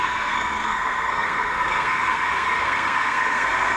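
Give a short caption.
Model railway train running on the layout.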